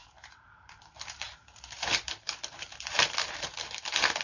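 A packet of paper die-cuts being opened by hand, its wrapping crinkling and rustling in quick irregular crackles that start about a second in and grow louder.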